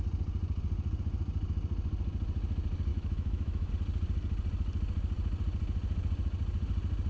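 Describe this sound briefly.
The 2021 Sinnis Terrain 125's 125cc single-cylinder engine running on the move.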